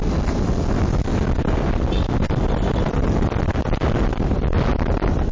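Steady wind buffeting on the microphone of a Honda Vario 125 scooter riding at speed, mixed with the running of its single-cylinder engine and tyre noise on the road.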